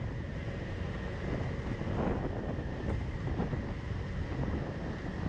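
Wind buffeting the microphone over the running engine and road noise of a Kymco Like 125 scooter riding at speed, with a faint steady whine on top.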